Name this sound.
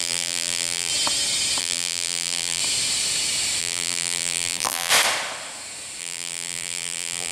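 shot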